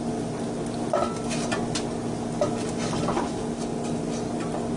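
Bacon grease sizzling quietly in a stainless steel pan while a wooden spoon stirs and scrapes through it. The spoon gives a few light knocks against the pan, the clearest about a second in.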